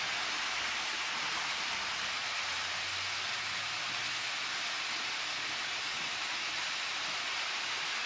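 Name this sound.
model train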